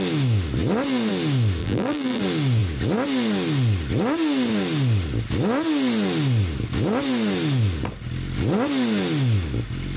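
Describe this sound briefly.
BMW S1000RR's 200-plus-horsepower inline-four, fully warmed up and breathing through an Akrapovič slip-on silencer, revved in repeated sharp throttle blips.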